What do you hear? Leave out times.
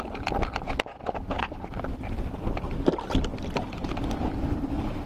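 Wind buffeting the microphone outdoors.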